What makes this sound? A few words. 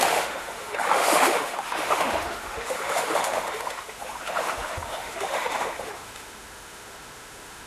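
paddling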